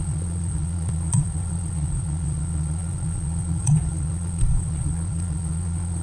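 Computer mouse clicking twice, single sharp clicks about two and a half seconds apart, with a soft low thump shortly after the second, over a faint steady low hum.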